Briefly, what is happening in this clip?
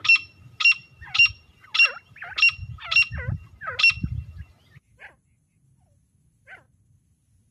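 Female grey francolin calling.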